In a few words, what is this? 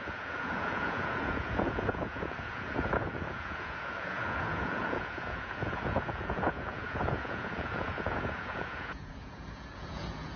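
wind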